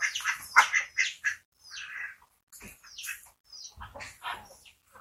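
Baby macaque giving a run of faint, short, high squeaks and chirps, some sliding down in pitch, with short gaps between them.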